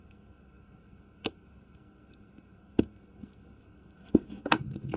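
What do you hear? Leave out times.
A small flathead screwdriver tip clicking against a Pebble smartwatch's metal strap spring bar and plastic lugs while prying the strap off.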